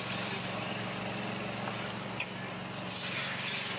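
Steady low mechanical hum from a running motor, under an even hiss, with a couple of faint light ticks.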